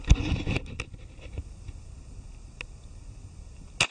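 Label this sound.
pistol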